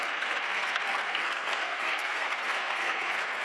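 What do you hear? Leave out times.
Sustained applause from a chamber full of parliamentary deputies clapping.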